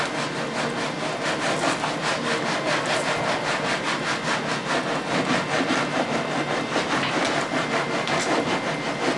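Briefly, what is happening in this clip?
Metal baking pan shaken back and forth on a wooden table, making a rhythmic rubbing scrape.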